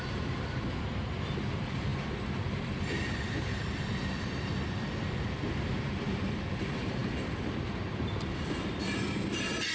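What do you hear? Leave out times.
A mixed freight train's cars rolling past at close range.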